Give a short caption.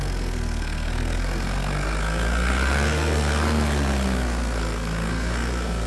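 Engine sound of a ride-on loader tractor driving.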